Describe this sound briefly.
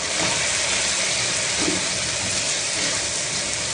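Chickpeas and chicken frying in spiced oil in a nonstick wok: a steady sizzle while a slotted spatula stirs them, with a few knocks of the spatula against the pan.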